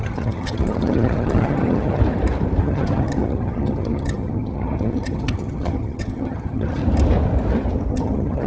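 Wind buffeting the microphone while riding a bicycle along an asphalt road, over the tyres' rolling noise, with scattered light clicks and rattles. The wind swells about one and a half seconds in and again near the end.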